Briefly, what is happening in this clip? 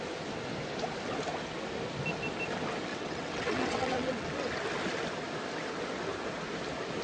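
Steady rush of a shallow creek.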